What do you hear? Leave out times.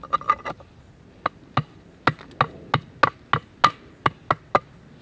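Axe chopping into a log.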